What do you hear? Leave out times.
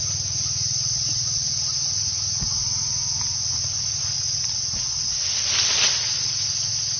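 A steady, high-pitched chorus of insects droning without a break, over a low rumble, with a few brief clicks and rustles.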